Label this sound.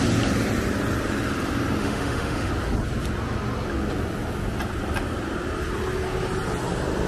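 traffic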